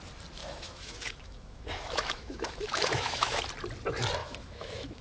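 Water sloshing and splashing in a shallow bog pool as hands reach and dig into it, in irregular bursts that grow busier about two seconds in.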